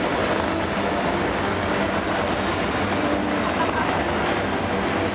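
Helicopter running on the ground, its engines and rotor making a steady dense noise with a thin high whine on top, over the murmur of a large stadium crowd.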